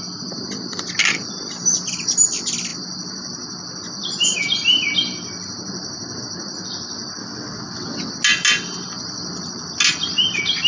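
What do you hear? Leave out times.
Steady high-pitched drone of insects.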